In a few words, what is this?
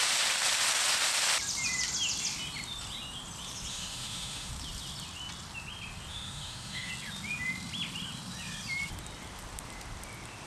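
frying food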